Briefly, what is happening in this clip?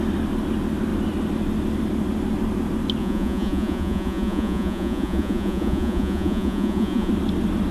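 Steady low rumble of the cargo ship M/S Westborg's engine as she manoeuvres in to berth.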